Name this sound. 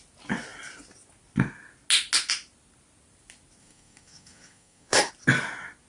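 plastic wrap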